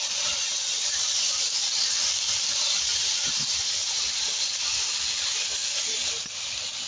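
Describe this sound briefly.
Spinach, cauliflower and potatoes sizzling in hot oil in a metal kadhai. A metal ladle stirs and scrapes them, clinking against the pan so that it rings.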